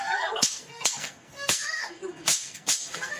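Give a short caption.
Paper-twist bang snaps (snap pops) thrown onto a concrete floor, going off one after another in about eight sharp cracks at uneven intervals. Children's voices call out between the cracks.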